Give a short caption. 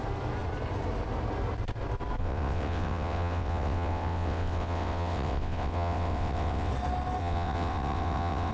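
Diesel freight train heard from the cab while running along the main line.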